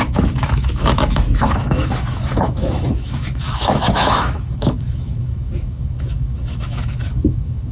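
A paper page of a hardback picture book being turned, a soft swish about four seconds in, amid light rustling and scraping as the book and a fabric hand puppet are handled.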